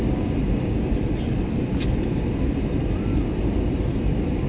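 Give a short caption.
Steady cabin noise of an airliner in flight: a low, even rumble of the engines and rushing air heard inside the cabin.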